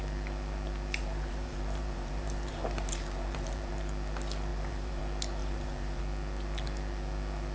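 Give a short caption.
Close-up chewing of a person eating rohu fish by hand: scattered small clicks of chewing and picking at the fish, over a steady low hum.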